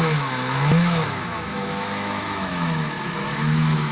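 Mercury 7.5 hp two-stroke outboard motor running just after starting, its propeller churning the water in a test barrel. The revs rise and fall several times.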